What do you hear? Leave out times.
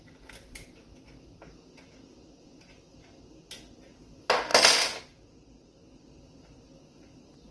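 Small metal engine parts and fasteners clicking and clinking as they are handled and fitted by hand.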